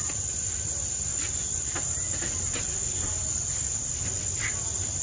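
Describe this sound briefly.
Insects trilling in a steady, unbroken high-pitched chorus, with a low steady hum beneath.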